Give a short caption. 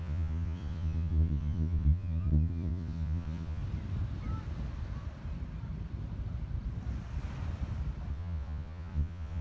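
Sea waves washing onto a shingle beach, under wind buffeting the microphone with a steady, gusting rumble.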